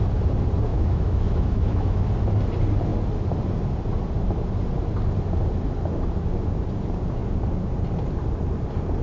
Berlin: Vermessungspunkt Friedel- / Pflügerstraße - Klangvermessung Kreuzkölln ::: 19.04.2011 ::: 01:21